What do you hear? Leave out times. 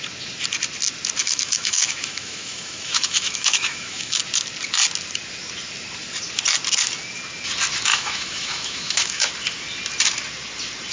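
A small knife cutting ripe bananas off a hanging bunch: irregular sharp clicks and snaps as each stem is cut through.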